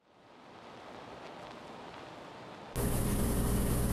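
Steady background hiss of a recording microphone that fades in over the first second, then jumps abruptly louder about three seconds in, joined by a steady low hum.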